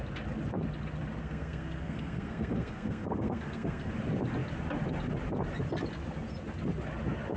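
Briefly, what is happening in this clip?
Vehicle engine running steadily, heard from inside the cab while driving along a bumpy dirt track.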